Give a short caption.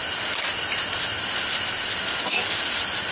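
Steady hiss from a portable gas radiant heater burning, with scattered light clicks and taps from hands working at the snowblower.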